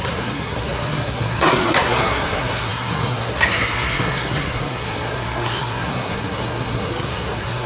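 Tennis ball hits in a rally: a few sharp, echoing racket strikes about two seconds apart, the loudest about one and a half seconds in and near the end, over a steady low hum.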